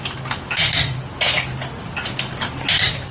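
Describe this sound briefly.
Ratchet wrench clicking as the wheel nuts are run down and tightened.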